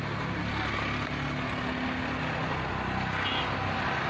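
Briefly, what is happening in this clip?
Car engine idling steadily under the open bonnet.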